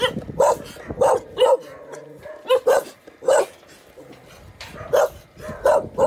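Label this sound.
dog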